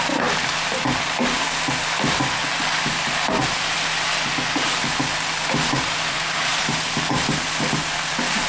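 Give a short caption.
Sliced mushrooms and carrot frying in olive oil in a sauté pan: a steady sizzle, with a wooden spatula stirring and knocking irregularly against the pan.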